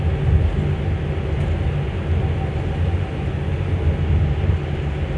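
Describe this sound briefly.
Electric bus in motion, heard from inside the passenger cabin: a steady motor whine over low road and tyre rumble, its pitch holding level at a steady cruising speed.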